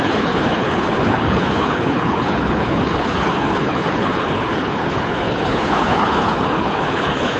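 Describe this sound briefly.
Boeing 777-300ER's GE90 jet engines running at a steady level as the airliner taxis.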